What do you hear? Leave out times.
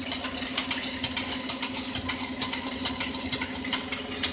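Flywheel, spur gears, chain and small DC dynamo of a model generator rig spinning: a steady hum with rapid clicking from the gear train.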